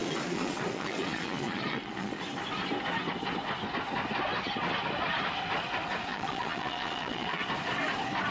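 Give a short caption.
Heritage railway carriage rolling over the rails, its wheels clattering and the carriage rumbling as the train slows into a station.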